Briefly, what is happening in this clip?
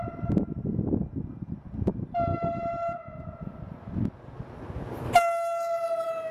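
Freight train's horn sounding as the train approaches.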